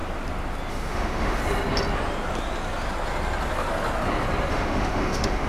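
Harley-Davidson Street Rod 750's liquid-cooled V-twin idling with a steady low rumble.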